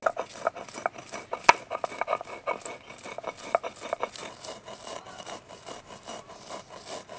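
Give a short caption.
Roasted whole spices (dried chillies, coriander, cumin, fennel, peppercorns) being ground to a fine powder in quick, evenly repeated scraping strokes.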